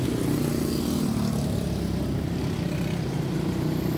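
Several quarter midget race cars running together, each with a single-cylinder Briggs & Stratton Animal engine. Their buzzing overlaps, and the pitches shift a little up and down as the cars go around.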